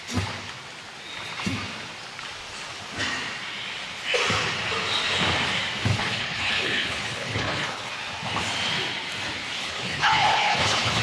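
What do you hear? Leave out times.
Dozens of karate students practising kata at once in a gym hall: repeated thuds of feet stamping on the wooden floor, and a din of voices with a couple of sharp shouts, echoing in the large room.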